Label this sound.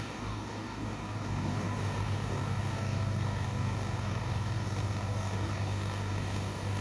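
tractor engine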